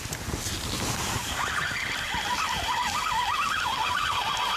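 Spinning reel being cranked to retrieve a weighted bottom rig, its gears giving a wavering whine that rises and falls with the turns of the handle, starting about one and a half seconds in.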